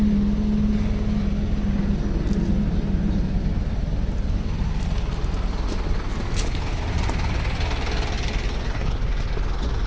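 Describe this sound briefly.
Isuzu 4HK1 four-cylinder diesel engine idling steadily.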